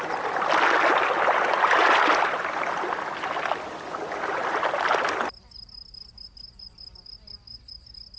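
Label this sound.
water, cricket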